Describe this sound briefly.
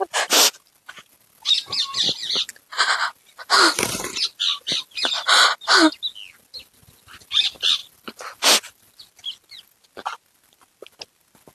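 A woman crying: irregular short sobbing bursts, a few of them breaking into a brief falling wail.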